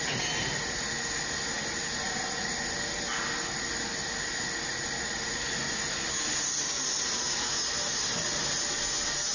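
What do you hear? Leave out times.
Stainless steel keg washer-filler machine running its cycle.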